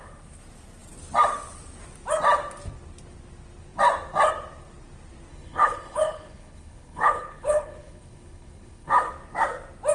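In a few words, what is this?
dog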